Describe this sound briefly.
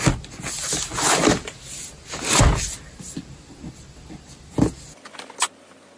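Plastic shrink wrap being torn and peeled off a cardboard keyboard box: irregular crinkling and rustling with scattered sharp crackles.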